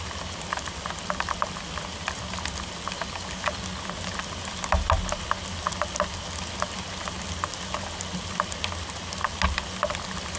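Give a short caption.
Rain pattering: a faint steady hiss with irregular sharp drip ticks and three louder knocks spread through the clip.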